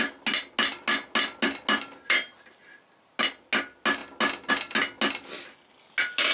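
Hand hammer striking the red-hot jaws of a pair of rivet tongs on a steel anvil block, truing the jaws. There are about three blows a second, two runs of about eight blows with a short pause between and two more near the end, each with a brief metallic ring.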